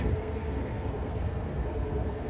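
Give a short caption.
Traffic and road noise from a moving vehicle: a steady low rumble.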